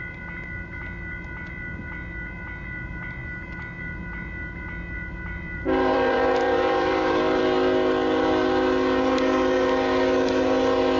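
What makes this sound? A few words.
train horn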